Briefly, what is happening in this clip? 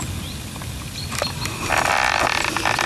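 Dry fallen leaves and dead grass rustling and crunching underfoot.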